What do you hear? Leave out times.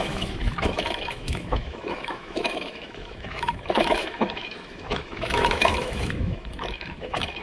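Trek Roscoe 7 hardtail mountain bike ridden along a rough trail: tyres rolling over dirt and rocks with a steady rumble, overlaid by frequent rattles and knocks.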